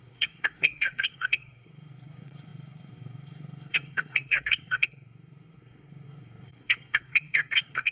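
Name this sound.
bulbul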